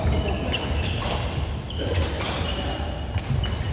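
Badminton rally: rackets striking the shuttlecock in sharp cracks, with shoes squeaking briefly and thudding on the wooden court floor as the players lunge and recover.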